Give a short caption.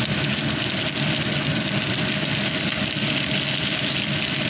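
Pork rib pieces frying in oil in a nonstick pan, a steady sizzle that does not let up. A faint steady hum runs underneath.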